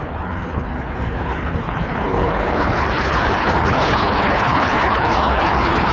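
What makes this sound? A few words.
wind and traffic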